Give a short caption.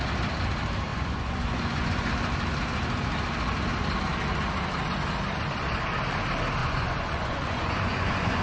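Outdoor street ambience.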